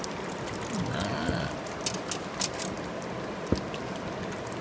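River water rushing and splashing over rocks, a steady wash, with scattered faint clicks and one sharper tap late on.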